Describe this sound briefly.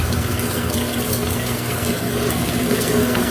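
Consul Facilite top-loading washing machine running through a wash, freshly overhauled: soapy water sloshing in the tub over a steady electrical hum.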